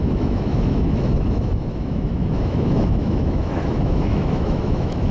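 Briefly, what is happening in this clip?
Bicycle rolling over a rough gravel and dirt track: tyres crunching over stones and the bike rattling, with wind buffeting the microphone.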